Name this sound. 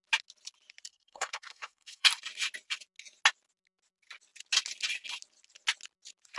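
scraping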